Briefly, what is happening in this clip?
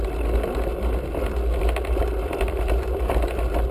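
Mountain bike riding along a dry dirt trail: steady rumble of wind and tyre noise on the bike's action-camera microphone, with a constant low hum and no break.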